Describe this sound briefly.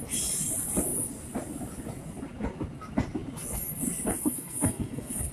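Passenger train coaches rolling past, their wheels clattering over rail joints with many sharp clicks, and high-pitched wheel squeal in three stretches.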